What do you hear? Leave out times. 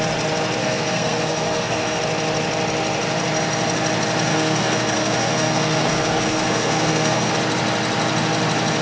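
Altair 8-inch floppy disk drive running with the computer: a steady mechanical hum and whir.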